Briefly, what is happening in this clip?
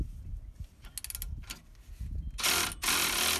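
Milwaukee cordless ratchet running in four short bursts.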